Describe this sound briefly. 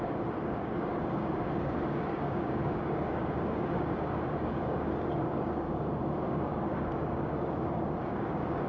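Steady cabin noise inside a Boeing 737 in flight: the jet engines' drone and rushing airflow past the fuselage, unbroken.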